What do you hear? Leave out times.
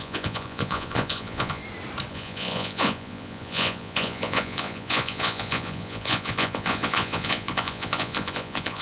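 Small Phillips screwdriver driving tiny screws into a laptop's 2.5-inch drive bracket.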